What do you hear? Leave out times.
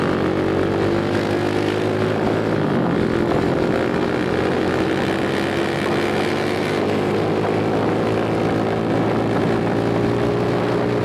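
Motorcycle engine running on the move, heard from on board, its pitch rising and falling with the throttle and gear changes.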